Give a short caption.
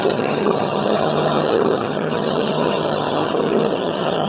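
Wood lathe running while a gouge cuts a spinning blank of green fig wood: a steady hum and hiss of the cut with sharp ticks now and then.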